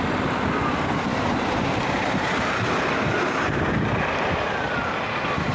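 Norfolk Southern freight train's diesel locomotives approaching, a steady rumble with a few faint falling whines.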